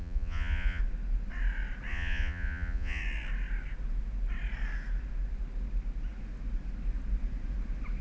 Pakalniai, Lithuania, in old oaks hollow
Old oak with burnt out hollow. I placed small microphones in the hollow to listen...crows flying overhead
Utenos apskritis, Lietuva, 2 November 2019, 15:30